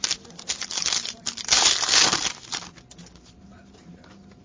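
Foil wrapper of a hockey card pack crinkling and tearing as it is opened, in short crackles with a denser burst about one and a half seconds in, then stopping about two and a half seconds in.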